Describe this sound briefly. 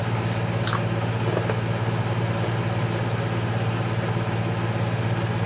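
A person chewing peanut brittle, with a few faint crisp crunches, over a steady low hum that is louder than the chewing.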